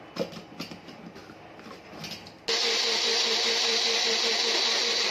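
Light knocks and clicks as the blade lid is screwed on and the jar is fitted to a personal bullet blender, then a little under three seconds in the blender's motor starts abruptly and runs at a steady whir, blending chopped amla with water, until it cuts off near the end.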